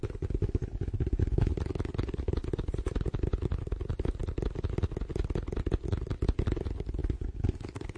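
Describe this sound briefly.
Very fast fingertip tapping and drumming on a dark hard oval case held close to the microphone: a dense, continuous muffled rattle of taps.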